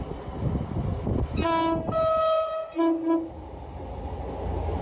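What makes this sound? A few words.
train horn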